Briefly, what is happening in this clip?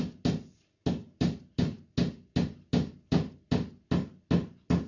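A mallet tapping a thin wooden strip on a wooden panel.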